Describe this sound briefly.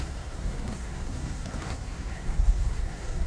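Riverbank ambience.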